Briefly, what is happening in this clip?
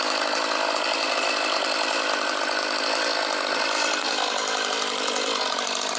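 Small two-stroke chainsaw engine running steadily.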